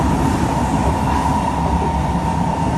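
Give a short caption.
Onboard sound of a Kawasaki–Kinki Sharyo C151 metro train with PMSM traction running: a steady high whine from the traction motors over the rumble of the wheels on the track.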